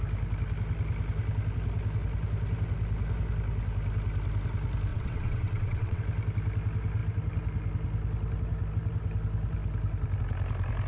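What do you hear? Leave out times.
John Deere tractor engine running steadily.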